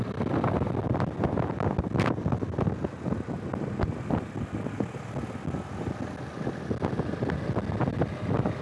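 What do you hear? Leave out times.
Motorcycle being ridden at road speed: wind buffeting the microphone over the steady drone of the engine.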